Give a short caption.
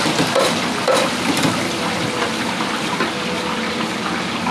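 Crabs deep-frying in a commercial fryer: hot oil sizzling steadily, with occasional sharp metal clanks of the wire fry baskets and tongs.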